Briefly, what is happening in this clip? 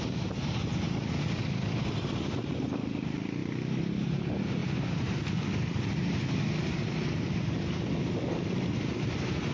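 Ride on a motorcycle through heavy traffic: a steady engine hum mixed with the road noise of the cars, buses and scooters around it.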